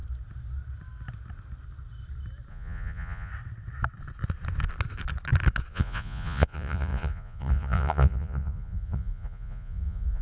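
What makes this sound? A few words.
wind noise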